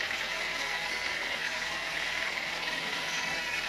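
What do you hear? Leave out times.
Sawmill machinery running with a steady mechanical drone.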